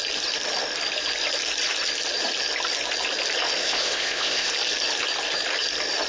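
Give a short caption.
Elephants drinking at a waterhole: a steady gushing and splashing of water poured from their trunks.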